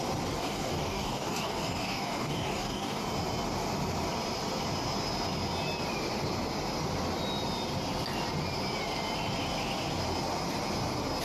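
Machinery of a sugar-box forming and packing line running: a steady, dense mechanical din of chain conveyors and box-handling mechanisms, with a few sharp clicks and faint short squeaks every second or two.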